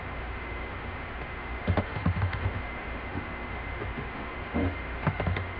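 Computer keyboard keys clicking in two short bursts of typing, about one and a half seconds in and again about four and a half seconds in, over a steady background hiss.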